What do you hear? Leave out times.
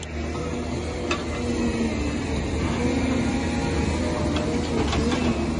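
CAT 930K wheel loader's diesel engine running under load as it pushes snow with its bucket: a steady low drone with a slightly wavering engine pitch and a few light clicks.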